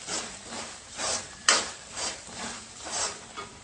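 Slotted metal spatula scraping and stirring a crumbly mix of ghee-roasted gram flour (besan) and milk around a steel kadhai, in short strokes about twice a second. This is the stage where milk is worked in a spoonful at a time to make the mixture grainy.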